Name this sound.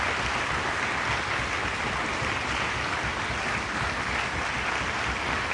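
applause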